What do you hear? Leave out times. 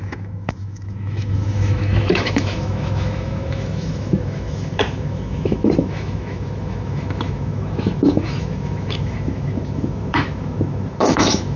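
Kitchen handling noises: scattered knocks and clicks of things being picked up and set down on a counter.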